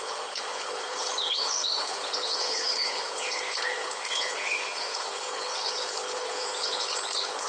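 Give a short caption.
Water trickling steadily over the pebbles of a small stone bowl bubble fountain.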